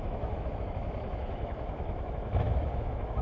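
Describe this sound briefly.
Kawasaki Versys motorcycle engine running at low speed with a steady low rumble, among the noise of slow surrounding traffic.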